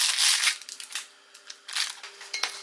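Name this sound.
plastic bag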